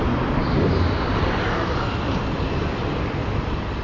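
Steady city street noise, mostly a low rumble of vehicles.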